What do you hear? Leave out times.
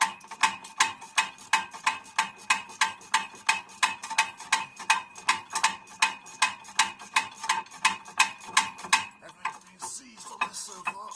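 Hand ratchet clicking rapidly and evenly as it undoes a brake caliper carrier bolt, each click with a slight metallic ring.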